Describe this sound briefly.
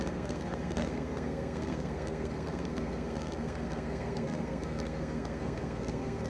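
Semi-truck diesel engine running at low idle while the tractor-trailer backs slowly, a steady drone with a few faint clicks.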